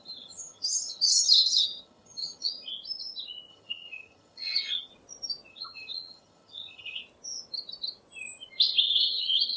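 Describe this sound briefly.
Several small songbirds chirping and singing in short, high phrases that overlap and come in clusters with short gaps between them.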